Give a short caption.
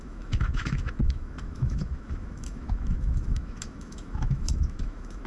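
Scattered small clicks and light rattles of hard plastic and metal parts being handled.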